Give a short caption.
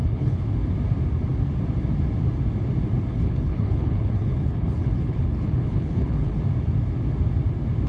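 Jet airliner cabin noise during the climb after takeoff: the engines and the rushing air make a loud, steady, low rumble, heard from inside the cabin by a window over the wing.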